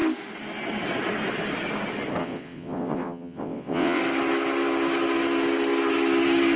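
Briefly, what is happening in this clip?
Union Pacific 844's Hancock three-chime steam whistle, blown in the grade-crossing signal: long, long, short, long. Each blast is one steady chord. A rush of steam and running noise from the passing 4-8-4 locomotive fills the gap before a final long blast.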